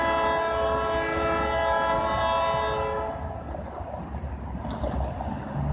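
Multi-note air horn of a GE B23-7 diesel locomotive sounding one long blast, a steady chord that holds for about three and a half seconds and then fades out, as the train approaches a street grade crossing.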